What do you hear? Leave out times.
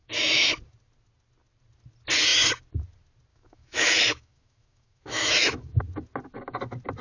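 Barn owlets hissing, which is their harsh food-begging call.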